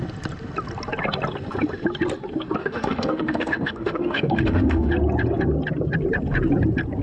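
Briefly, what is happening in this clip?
Scuba breathing heard underwater.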